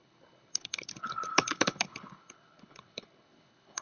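Typing on a computer keyboard: a quick run of key clicks starting about a second in, thinning out to a few scattered keystrokes.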